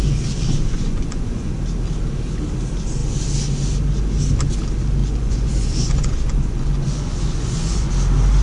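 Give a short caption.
BMW X4 M40i's turbocharged inline-six running at low revs as the SUV creeps along a dirt trail, heard inside the cabin as a steady low rumble. Scattered faint crackles and rustles sound over it.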